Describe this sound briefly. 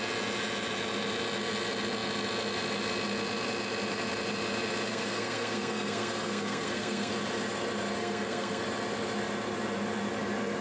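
Spindle shaper with a power feeder running steadily while a curved wooden workpiece in a radius jig is fed past the cutter: a loud, even machine hum with several held tones.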